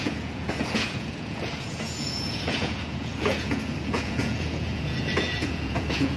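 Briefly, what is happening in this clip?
Passenger coaches of a departing express train rolling past, their wheels clattering over rail joints in an uneven run of sharp clacks over a steady rumble.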